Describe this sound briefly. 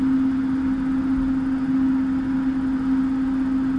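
A steady hum at one pitch, as from a running appliance motor or fan, over a low even hiss.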